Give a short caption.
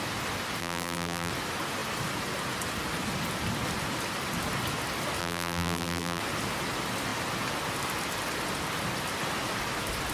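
Steady rain falling.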